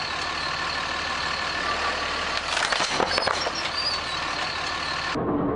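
Dodge Ram 2500 diesel pickup's Cummins inline-six engine running steadily as the truck creeps slowly onto a test rail, with a few faint clicks about two and a half seconds in.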